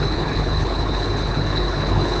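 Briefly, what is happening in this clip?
Induction cooker running under a pan of tom yum broth: a steady hum and rumble with a thin, steady high-pitched whine.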